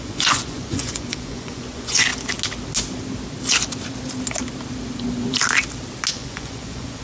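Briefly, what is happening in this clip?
Thick Elmer's glue slime being pressed, folded and stretched by hand, giving scattered sharp bubble pops and clicks.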